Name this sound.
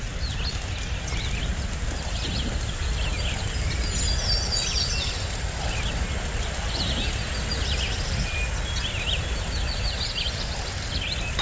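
bird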